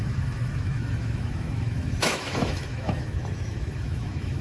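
A rock striking a motorcycle: one loud, sharp crack about two seconds in, followed by two lighter knocks, over a steady low rumble.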